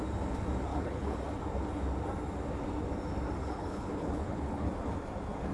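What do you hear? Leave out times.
MTR Metro-Cammell M-Train electric multiple unit running at speed between stations, heard from inside the carriage: a steady low rumble of wheels on rail with an even motor hum and a faint high whine.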